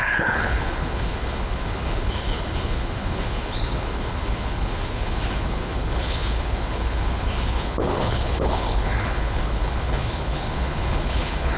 Petrašiūnai, Lithuania, churchyard
monastery churchyard. a little bit normalised file. very silent place in itself, but there was some shooting in the distance...
Kaunas, Lithuania, 8 August 2015, ~12:00